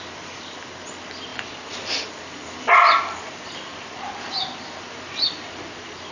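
A single short, loud animal call about two and a half seconds in, with a few faint short high-pitched sounds before and after it.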